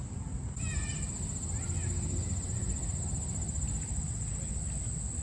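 Insects trilling in a steady high-pitched drone that grows louder about half a second in, over a low steady rumble.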